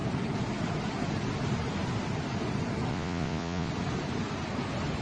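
Fast floodwater rushing down a street as a torrent, a loud, steady, even rush of water.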